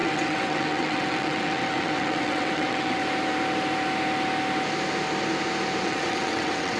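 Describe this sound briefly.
Steady cabin noise of a Boeing 787-8 in flight: the rush of air and the hum of its Rolls-Royce Trent 1000 turbofans, with a few steady humming tones over it.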